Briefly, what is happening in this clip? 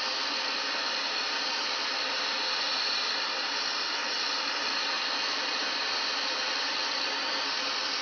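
Jeweler's gas torch flame hissing steadily while heating a silver spoon.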